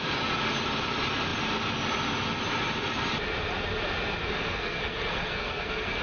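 Steady jet engine and airflow rumble inside a KC-135 Stratotanker. About halfway through it changes to a deeper rumble with less hiss.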